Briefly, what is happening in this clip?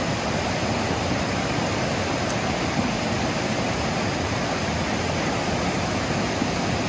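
Water rushing steadily.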